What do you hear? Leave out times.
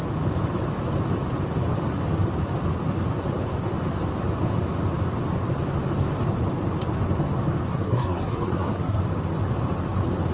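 Steady low rumble of a car driving at highway speed, tyre and engine noise heard from inside the car.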